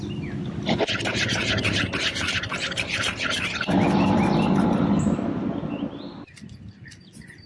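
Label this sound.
whisk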